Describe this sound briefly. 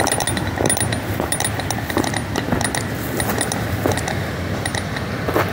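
Loose camera lens rattling, metal on metal, in faint irregular tinkly ticks.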